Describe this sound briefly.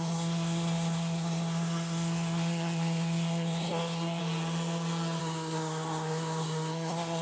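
Electric random orbital sander running steadily as its pad sands the carved wooden back of a guitar body.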